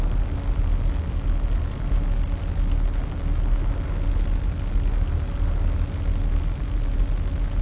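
Wind buffeting the microphone on an open seafront, a steady rumble that rises and falls, with a faint steady hum underneath.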